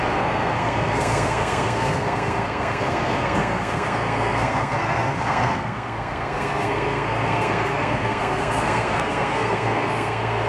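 Glass-bottom boat's engine running steadily, a constant low drone heard from inside the hull, with a haze of water and hull noise over it that dips briefly about six seconds in.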